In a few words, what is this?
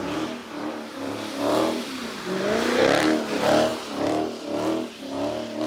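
car engine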